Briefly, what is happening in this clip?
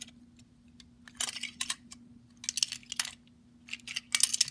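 Diecast metal toy cars clicking and clinking against each other and against fingers as they are handled, in four short bursts of rapid clicks over a faint steady hum.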